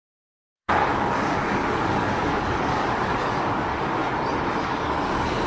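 Steady road and engine noise inside a moving Mazda car's cabin, starting suddenly about half a second in after silence.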